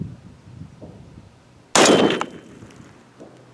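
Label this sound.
rifle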